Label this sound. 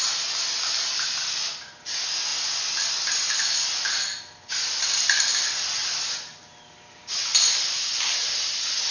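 spray can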